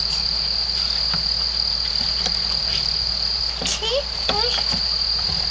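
Steady high-pitched drone of an insect chorus, one unbroken tone, with a few faint short vocal sounds from a toddler a little after halfway.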